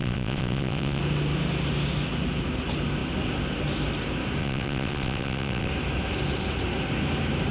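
Steady mechanical background hum and hiss, with a low drone that grows stronger about half a second in and again near the end.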